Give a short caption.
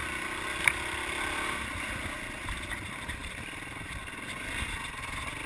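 Yamaha dirt bike engine running at low, varying throttle, its pitch rising and falling as it is ridden over a rough trail. Sharp knocks and rattles from the bike jolting over the ground cut in now and then.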